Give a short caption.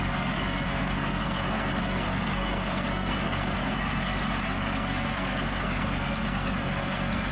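Small tractor's engine running steadily as it tows a wheel hay rake through dry stubble.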